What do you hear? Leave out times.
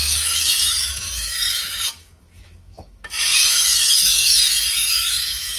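A steel sword blade, made from bearing steel, is drawn along a whetstone in rasping scrapes.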